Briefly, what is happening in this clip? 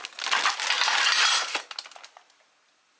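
Handling noise from small plastic kitchen appliances being taken out of a plastic storage bin: scattered clatters and knocks.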